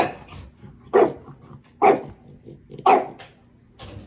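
A dog barking four times, about once a second.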